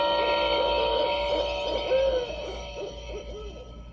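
A series of owl hoots over a steady eerie drone of held tones, all fading out toward the end.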